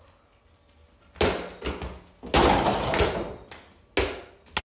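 Thuds and a rattling clatter from play at an over-the-door mini basketball hoop. There is a thump about one and a half seconds in, another just after, and a longer rattle about a second later. Three short sharp taps come near the end.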